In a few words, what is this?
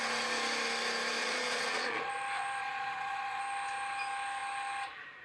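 wood lathe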